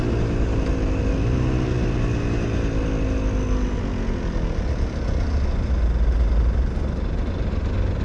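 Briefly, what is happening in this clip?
Husqvarna WRE 125's two-stroke single-cylinder engine under way with its revs falling as the bike slows.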